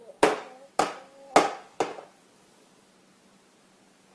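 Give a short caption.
Plastic toddler plate being banged down on a plastic high-chair tray.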